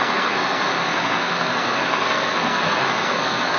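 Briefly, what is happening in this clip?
Fire engine's diesel engine running steadily, a constant hum with several held tones that does not change.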